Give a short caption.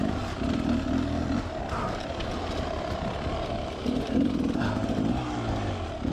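Dirt bike engine being ridden on a trail, its pitch rising and falling again and again as the throttle opens and closes.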